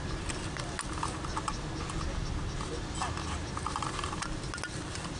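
Sharp metallic clicks and taps from a small hinged mint tin and its carabiners being handled as the lid is flipped open, over a low steady rumble; a close pair of louder clicks comes about four and a half seconds in.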